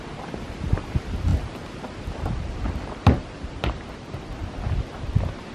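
Footsteps on loose bark chippings over low wind noise on the microphone, with a few sharper knocks a little past halfway.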